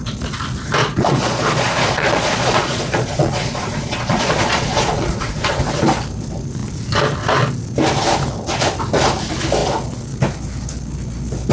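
Hands rummaging through foam packing peanuts in a cardboard box, with an irregular crunchy rustle. Sharp clicks and taps come several times as plastic blister packs are pulled out and set down on cardboard.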